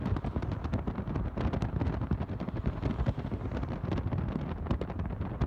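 Wind buffeting a phone's microphone: a low, steady rumble broken by many irregular pops and crackles.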